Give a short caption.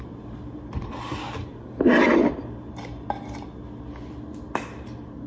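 Condiment bottles and a plastic cup being handled and set down on a kitchen counter: scattered short clicks and knocks.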